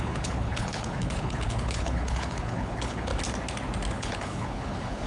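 Irregular rapid clicking, several clicks a second, over a steady low hum.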